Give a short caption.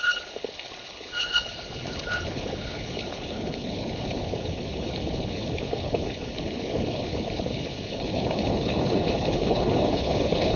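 Mountain bike rolling down a dirt singletrack.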